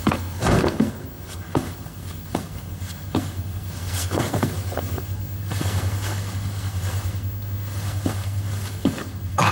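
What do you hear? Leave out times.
Irregular footsteps and knocks on a hard floor, a dozen or so scattered sharp taps, over a steady low hum.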